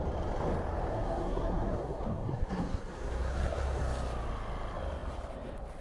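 Motorcycle riding along with wind rushing over the microphone. A deeper, steady low drone comes in about halfway through.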